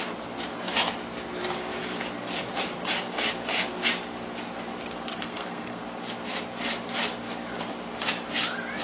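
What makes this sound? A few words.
glue brush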